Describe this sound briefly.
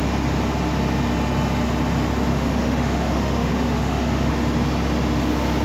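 JCB JS145W wheeled material handler's diesel engine running, with its hydraulics working the elevating cab and boom.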